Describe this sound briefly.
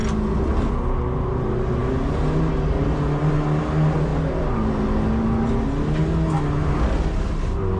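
BMW 120d race car's four-cylinder turbodiesel engine heard from inside the cabin at racing speed. The engine note rises repeatedly under acceleration and drops at gear changes and braking.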